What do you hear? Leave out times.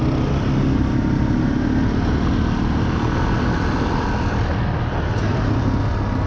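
Honda ATV engine running as the quad rides along a dirt trail, the engine note rising and falling with the throttle.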